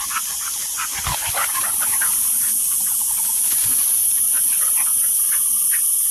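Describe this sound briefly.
Two young dogs play-fighting.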